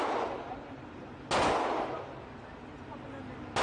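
Three single shots from an AK-pattern rifle, fired about one and a half to two seconds apart, each ringing out with a long echo.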